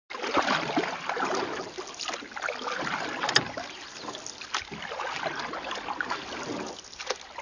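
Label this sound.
water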